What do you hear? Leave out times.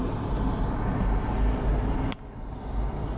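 A 4x4 truck driving on a dirt track, with engine and road noise and the engine pitch rising and falling gently.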